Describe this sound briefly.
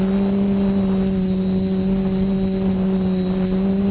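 TBS Discovery quadcopter's motors and propellers humming steadily while it hovers, heard from its onboard camera, with a thin high whine above the hum.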